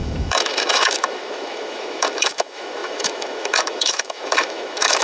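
Tarot cards being handled: a dozen or so irregular, sharp, crisp clicks and snaps.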